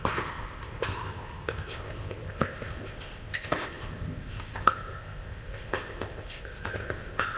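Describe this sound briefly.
Pickleball rally.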